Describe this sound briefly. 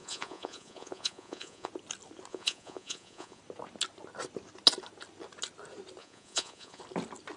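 Close-miked chewing with many wet mouth clicks, as mouthfuls of rice and side dishes eaten by hand are chewed.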